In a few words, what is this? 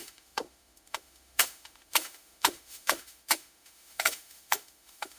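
chopping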